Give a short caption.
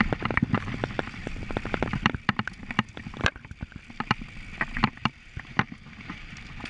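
Mountain bike rolling fast down a dirt singletrack: a rough low rumble of tyres and wind, with many sharp clicks and knocks as the bike rattles over bumps and roots.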